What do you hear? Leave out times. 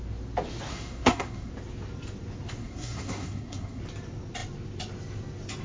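Scattered light clicks and brief rustles of gloved hands handling small plastic containers and bags.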